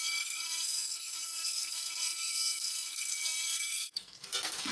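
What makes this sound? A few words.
gas torch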